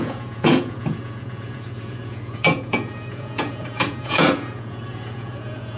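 Metal clanks and knocks from a black metal mounting pole and its bracket being handled: about eight sharp knocks, the loudest under a second in and about four and a half seconds in, over a steady low hum.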